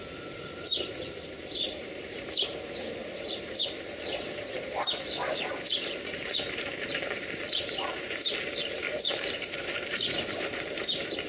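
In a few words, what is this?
bird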